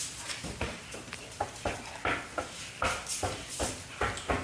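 An irregular series of about a dozen sharp clinks and knocks of kitchenware being handled: a plastic blender jar, drinking glasses and a metal sieve.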